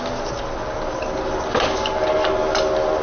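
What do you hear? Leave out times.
Small clicks and taps of plastic printer parts and cable connectors being handled during disassembly.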